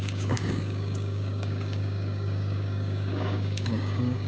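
A steady low electrical hum, with a few small clicks and scrapes as a spudger pries at the edge of an Oysters tablet's touchscreen glass.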